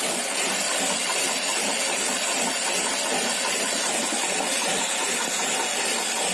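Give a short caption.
Automatic cotton wick cutter machine running steadily, feeding cotton rope and cutting it into wicks, with a dense, even mechanical noise.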